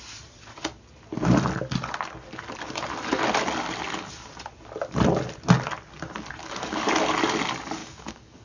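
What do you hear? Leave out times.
A large yellow bath sponge coated in thick white foam (a foam soap that is really shaving cream) being squeezed and kneaded by hand in a basin of water: wet squelching and sloshing.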